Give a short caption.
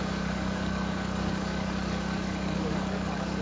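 Small gasoline pressure washer engine running steadily at constant speed, an even hum with no change in pitch or level.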